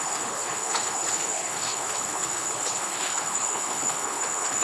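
Steady high-pitched insect chorus, with a faint click about a second in and a louder sharp click near the end.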